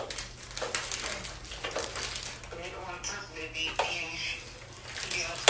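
Scattered light clicks and knocks of parts and wiring being handled inside an open vending machine, with faint voices in the background.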